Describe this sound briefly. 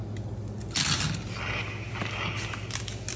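A Moluccan cockatoo chewing on and knocking about a plastic toy truck and the furniture. Irregular beak clicks and taps run throughout, with four loud sharp knocks spread across the stretch and a few short high squeaks.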